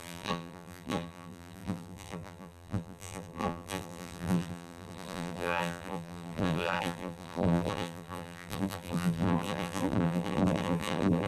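Irregular clinks and knocks of metal hand tools against bolts and fittings as a socket wrench is fitted to a 14 mm bolt. The knocks are sparse at first and come thicker and louder in the second half.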